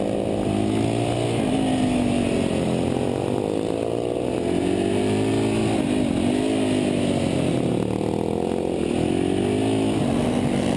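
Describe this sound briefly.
KTM 525 supermoto's single-cylinder four-stroke engine at race pace, heard close from onboard: the revs climb and fall again and again through gear changes and corners.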